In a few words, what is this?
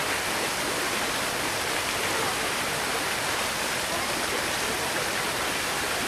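rushing noise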